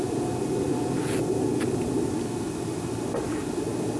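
A steady low rumble, with a few faint clicks, the sharpest about three and a half seconds in.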